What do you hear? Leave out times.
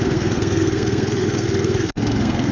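The 10 hp Kohler K241 single-cylinder engine of a 1972 Gravely Commercial 10A running steadily under load, driving a snowblower attachment through deep snow.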